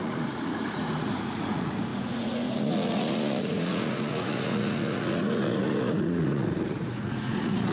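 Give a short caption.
Lifted mud trucks' engines revving hard under load while plowing through a mud pit, their pitch rising and falling again and again as the throttle is worked.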